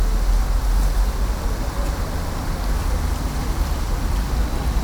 20 October Square, Srem - PA system test
a PA system being set on the square. sound guy testing the system by playing some king of horn sound through it and talking into the microphone. (Roland R-07 internal mics)
Śrem, Poland